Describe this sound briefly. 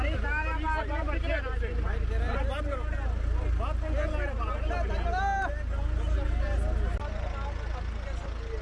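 Several men talking over one another in a heated argument, their voices overlapping, over a steady low rumble.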